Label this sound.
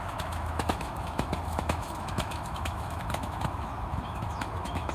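horse hooves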